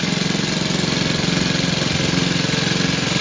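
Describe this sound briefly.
The 3 HP Briggs & Stratton four-stroke engine of a 1960s Goodall rotary push mower running steadily at full speed while cutting grass.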